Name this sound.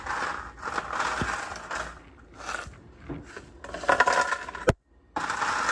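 ice cubes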